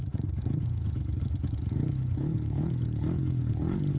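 Suzuki Smash 115 single-cylinder four-stroke engine idling with a loud, fast valvetrain ticking, blipped up in revs several times in the second half. The ticking comes from a 6.8 regrind camshaft, which the owner says such regrind cams typically do.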